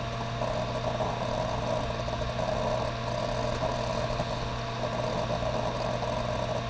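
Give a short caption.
A steady, unchanging machine-like hum with fixed tones in it, like a fan or small motor.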